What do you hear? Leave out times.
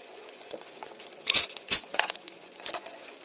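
Hand tools working on bolts: scattered clicks and clinks of metal.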